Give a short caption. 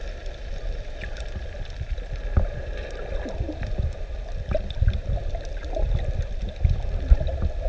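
Muffled underwater noise heard through a submerged camera.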